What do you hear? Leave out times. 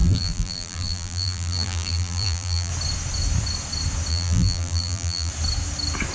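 A cricket chirping in a steady, high, even pulse, over the low rush of stream water and wind on the microphone.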